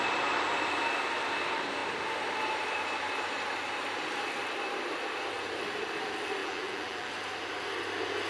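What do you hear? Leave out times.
Jet airliner passing close by.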